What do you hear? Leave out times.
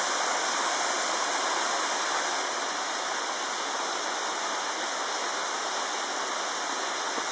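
Waterfall rushing steadily as water pours over rock.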